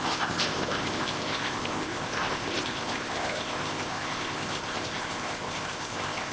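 Sauce bubbling and sizzling hard around a whole chicken and pineapple rings in a frying pan: a steady, dense crackle that cuts off just before the end.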